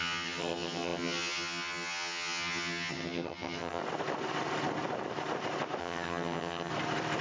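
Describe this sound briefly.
Engine sounds.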